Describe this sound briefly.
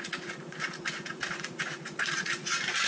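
A ratchet clicking in bursts as fasteners under a motorcycle's exhaust are undone.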